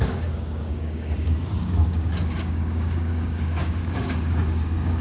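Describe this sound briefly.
JCB digger's diesel engine running steadily while it digs through rock on a blocked road, with a few short knocks scattered through.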